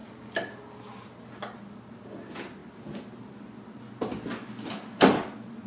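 Footsteps and handling knocks of someone walking with a handheld tablet: a light knock about once a second, then two heavier thumps near the end, the second the loudest.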